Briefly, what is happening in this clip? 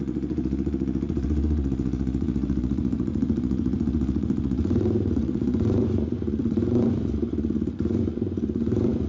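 Yamaha MT-15's 155 cc single-cylinder engine running through an aftermarket exhaust fitted with a universal dB killer, idling steadily and very loud.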